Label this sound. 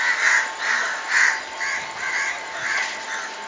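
bird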